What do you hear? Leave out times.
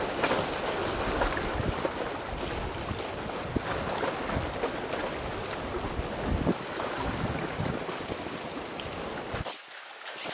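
Wind buffeting the microphone over waves washing against a concrete tetrapod breakwater.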